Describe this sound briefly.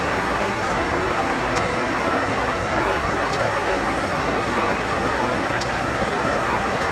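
River water rushing over rocks and shallow rapids, a steady even rush. A few faint, short high bird chirps come through now and then.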